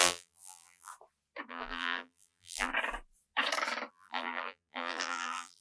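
Northern white-faced owl making a run of short, raspy grumbling calls, about five in a row, each under a second. A loud, sharp burst of noise comes right at the start.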